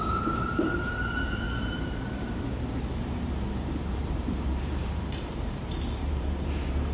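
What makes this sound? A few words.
siren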